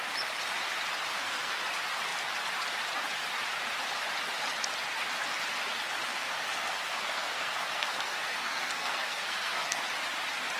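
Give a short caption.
Steady rain-like hiss with faint, scattered ticks, even in level throughout.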